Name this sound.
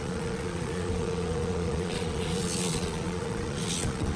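machine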